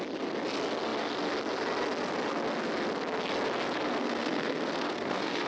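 A procession of motorcycles, mostly cruisers, riding slowly past one after another, their engines running in a loud, steady, overlapping drone.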